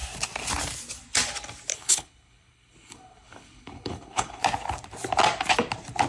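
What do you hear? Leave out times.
Paper banknotes and cash envelopes being handled: bills pulled out of envelopes and flipped through for counting. The paper rustles and crinkles irregularly, with a few sharp snaps.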